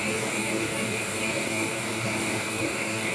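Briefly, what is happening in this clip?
Steady whir of a workbench fume extractor and air filter running, their fans blowing.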